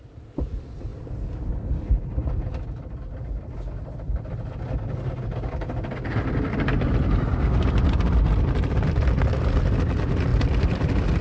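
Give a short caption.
Peco tunnel car wash heard from inside the car.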